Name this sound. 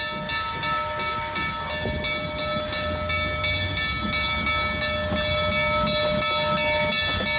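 steam locomotive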